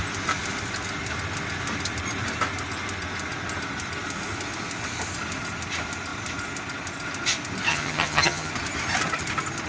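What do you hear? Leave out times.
Steady engine and road noise heard from inside a moving vehicle, with scattered rattles and clicks from the cabin.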